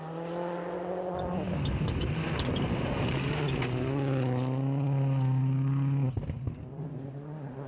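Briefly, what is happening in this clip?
Ford Focus RS WRC rally car's turbocharged engine revving hard, its pitch climbing and dropping again and again with gear changes, swelling loud as the car passes and fading between passes, with tyres on loose gravel.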